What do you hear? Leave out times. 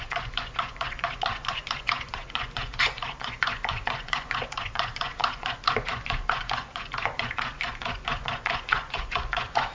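Hand whisk beating egg yolks into batter in a stainless steel bowl: a few knocks.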